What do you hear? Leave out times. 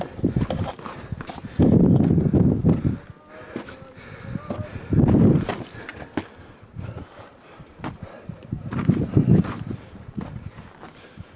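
Footsteps on loose stone and grit down a steep path, with knocks and scrapes from a hand-carried camcorder.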